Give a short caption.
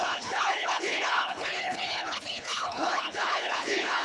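A large protest crowd shouting slogans, many voices overlapping at a steady, loud level.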